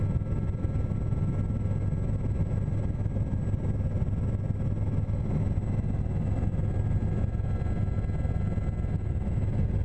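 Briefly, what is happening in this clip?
Aérospatiale Gazelle helicopter in cruise flight, heard inside the cabin: its turboshaft engine and rotors make a loud, steady low drone with thin high whining tones over it.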